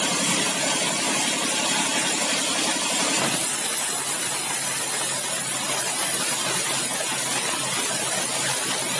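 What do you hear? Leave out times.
Large sawmill band saw running continuously while resawing bengkirai hardwood boards, its tone shifting a few times as boards go into and out of the cut.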